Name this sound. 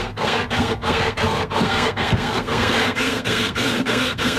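sanding block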